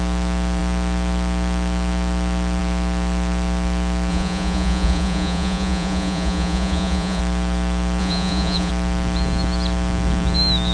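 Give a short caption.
Steady electrical hum from the nest camera's audio line.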